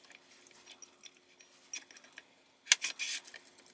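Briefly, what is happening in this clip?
Wooden chopsticks and gloved fingers clicking and tapping against a glass mason jar as salad ingredients are packed in: scattered light clicks with a few sharper knocks.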